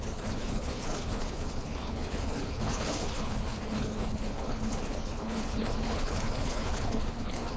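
Irisbus Crossway LE 12M bus under way, heard from the driver's cab: steady engine and road noise with a low hum.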